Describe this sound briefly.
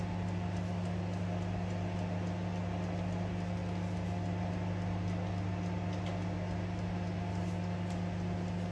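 Electric oven running while puffs bake, giving a steady low electrical hum with a higher overtone and no change in level.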